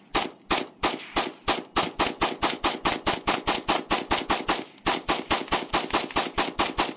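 AR-15 rifle firing rapid semi-automatic shots, about thirty in quick succession at roughly four a second, with a brief pause a little past four seconds in.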